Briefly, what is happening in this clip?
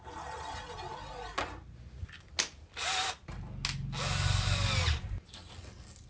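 Cordless drill running in several short spurts.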